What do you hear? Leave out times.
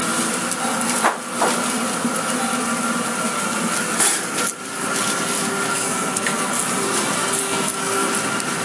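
Automatic greenhouse tray seeder running with its conveyor feeding trays through: a steady mechanical clatter over a motor hum.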